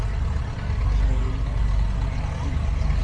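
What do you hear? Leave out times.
Vintage tractor engine running steadily, a continuous low rumble.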